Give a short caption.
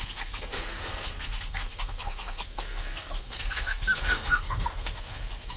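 Chihuahua mother and puppies panting and scrabbling while they are handled, with a few short high whimpers. Handling rustles and a few sharp knocks run throughout.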